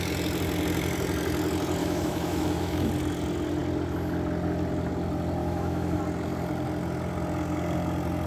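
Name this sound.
boat engine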